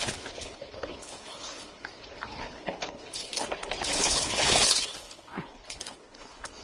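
Rustling and crunching of someone moving through dense brush, with scattered small clicks and clinks; a louder rustle swells about three and a half to four and a half seconds in.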